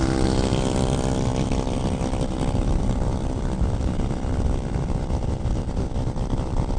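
Heavy wind noise on the microphone at highway speed, with the steady engine note of a motorcycle overtaking alongside.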